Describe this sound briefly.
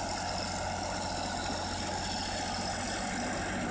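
Caterpillar D6H crawler bulldozer at work pushing earth, its six-cylinder turbo diesel running steadily with a deep drone.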